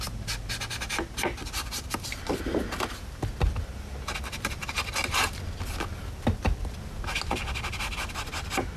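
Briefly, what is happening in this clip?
Paper being handled and rubbed: a foam ink-blending tool is scrubbed over a sheet of patterned paper, with scratchy rubbing, rustling and many small clicks and taps.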